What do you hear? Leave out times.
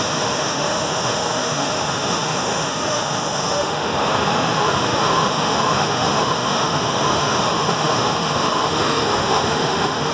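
A small motor or engine running steadily, a continuous mechanical drone with hiss that does not change through the whole stretch.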